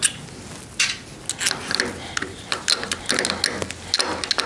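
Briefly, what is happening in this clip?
Small brass fittings being handled and a brass retaining nut being screwed by hand onto the back of a MIG torch: a run of irregular light metal clicks and taps.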